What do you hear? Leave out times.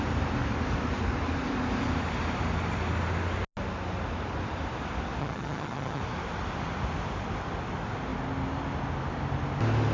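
Steady noise of dense multi-lane freeway traffic.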